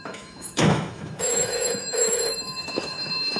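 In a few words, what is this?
telephone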